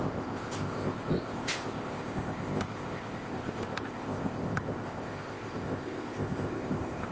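Twin-engine wide-body jet airliner's engines running as it moves along the runway: a steady, even noise with no speech, broken by a few brief sharp clicks about a second apart in the first half.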